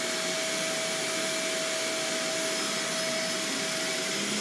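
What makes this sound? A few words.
vacuum cleaner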